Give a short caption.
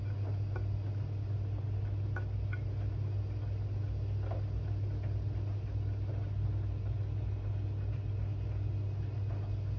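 Washing machine drum motor running during the wash on a quick 30 °C programme.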